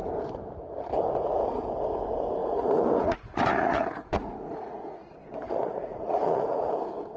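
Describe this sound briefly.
Skateboard wheels rolling on rough concrete, with repeated sharp clacks of the board's tail popping and the deck landing.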